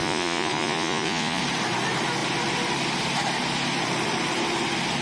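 Sonalika DI 60 tractor's diesel engine running hard and steady under load as the tractor, badly stuck in mud, tries to drive out.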